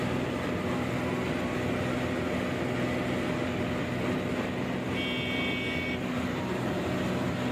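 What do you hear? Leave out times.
Tractor engine running steadily at racing speed, heard from the tractor itself.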